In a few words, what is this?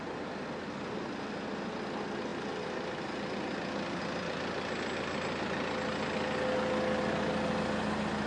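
street traffic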